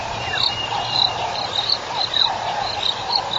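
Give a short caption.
Dusk insect chorus.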